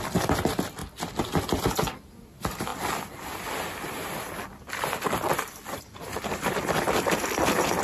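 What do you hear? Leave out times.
A floor cushion and a cat teaser being slid and dragged over tatami matting: a scratchy rustle of cloth on woven straw, in several runs broken by short pauses.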